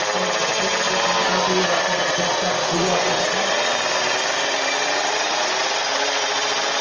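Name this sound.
motorcycle engine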